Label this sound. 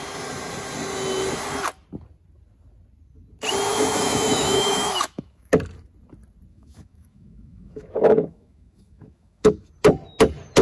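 drill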